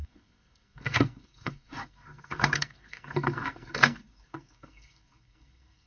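Water splashing and dripping in a handful of short bursts as a submersible aquarium filter is lifted out of the tank, the loudest splash near the middle.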